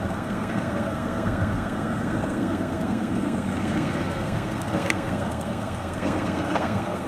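Vossloh G1000 diesel-hydraulic shunting locomotive running steadily as it moves slowly along the track, its engine a steady low sound with no change in pitch.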